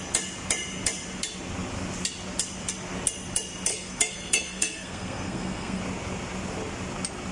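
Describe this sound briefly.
A hammer striking the steel cable winch drum of a boom truck crane, stripped of its old cable.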